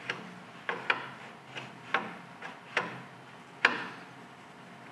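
Sharp, irregular metal clicks and knocks, about eight of them, as a steel push plate is worked on its round support bar to find where it slides in with the least tension. The last click, about four seconds in, is the loudest; after it the clicking stops.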